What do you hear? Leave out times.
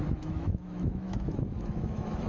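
Wind buffeting the microphone while riding an electric bike, a dense low rumble.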